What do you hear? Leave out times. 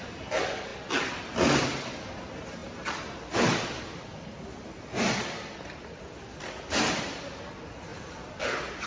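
Footsteps on a hard stone floor.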